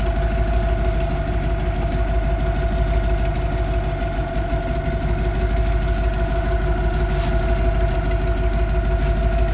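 Fishing boat's engine running steadily: a low rumble with a steady hum above it.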